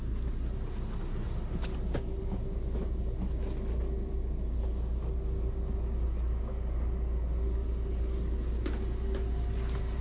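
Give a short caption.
Steady low rumble with a constant hum from a stopped electric express train's onboard equipment, heard inside the carriage and at its door. A few light clicks and knocks from passengers' bags and footsteps come through it.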